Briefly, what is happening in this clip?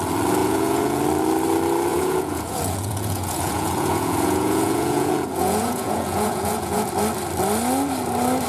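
Demolition derby car engines revving in three long, slowly rising pulls.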